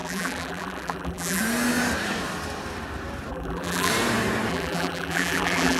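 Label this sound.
snowmobile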